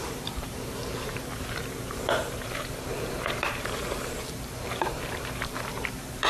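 Creamy egg-noodle casserole mixture being scraped with a wooden spoon from a mixing bowl into a ceramic baking dish: soft wet squelching, with a few sharp knocks of spoon against bowl or dish.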